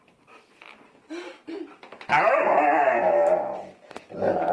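Alaskan malamute vocalizing in play: after a few soft clicks, two long wavering woo-woo calls, the first about two seconds in, the second starting near the end.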